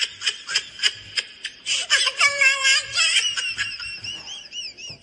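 High-pitched laughter and squealing, in quick repeated bursts.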